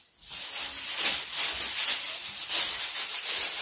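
Handling noise of empty grocery packaging being picked up and moved: faint rustles and light knocks of cardboard boxes and a crisp tube against a hissy background.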